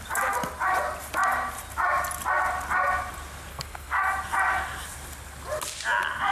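A dog barking in quick runs of short barks, about two a second, with a pause of about a second near the middle of the run.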